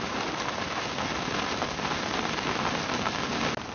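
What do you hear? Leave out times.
Steady rain falling on a surface, a dense hiss dotted with sharp ticks of individual drops.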